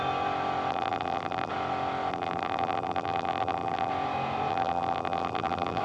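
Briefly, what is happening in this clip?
Steady machine hum at a constant pitch, unchanging throughout.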